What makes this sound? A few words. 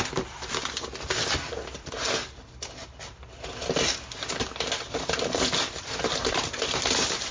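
wrapping paper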